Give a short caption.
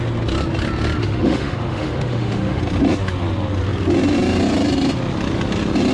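Several off-road motorcycle or ATV engines running and revving together, their pitches rising and falling as they overlap.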